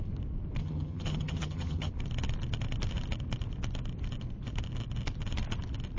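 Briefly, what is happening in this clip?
Riding noise from a bicycle on a rough forest dirt track, picked up by an action camera's own microphone: a steady rumble of wind and rolling tyres with frequent small knocks and rattles from the bumps.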